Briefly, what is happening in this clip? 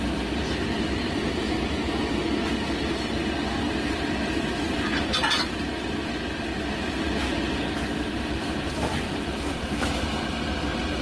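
A plastic-gloved hand mixing cucumber strips by hand in a plastic bowl of red pepper-paste seasoning: wet squelching and rustling of the glove against the sauce, over a steady background noise.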